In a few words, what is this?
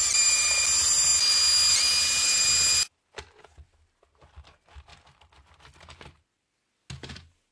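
cordless drill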